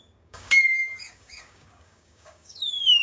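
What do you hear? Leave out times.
African grey parrot calls: quick runs of short rising whistles, a few long falling whistles, rapid rattling calls, and lower squawks.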